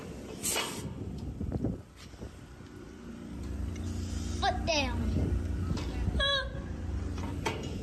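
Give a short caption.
Old water truck's engine running steadily while its fire hose sprays water.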